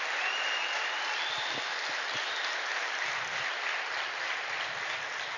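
Audience applauding, the clapping slowly dying down near the end.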